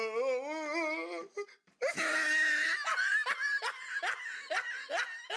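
A wavering, drawn-out voice, then after a short break about one and a half seconds in, loud high-pitched laughter in quick repeated rising bursts.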